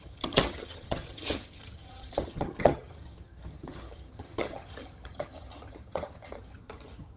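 Cardboard trading-card hobby boxes being handled: a string of sharp taps, scrapes and crinkles as boxes are slid off a stack and picked up.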